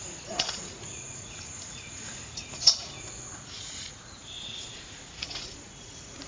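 Steady high drone of crickets, with two sharp metallic clinks as food is pushed off a metal skewer into a stainless steel bowl, the louder one about two and a half seconds in.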